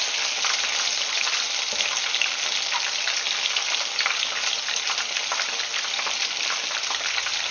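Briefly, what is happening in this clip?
Cornflour-coated chicken wings frying in hot oil in a pan: a steady sizzle full of small crackles and pops.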